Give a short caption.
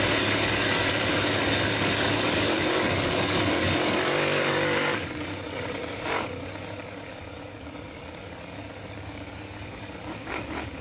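Conley Clone V8 model engine in a quarter-scale Corvette, its carburettor set very rich, running at a steady idle.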